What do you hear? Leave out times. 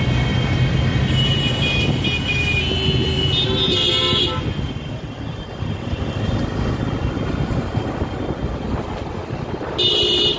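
Busy city road traffic heard while riding: engine and road noise throughout, with vehicle horns honking.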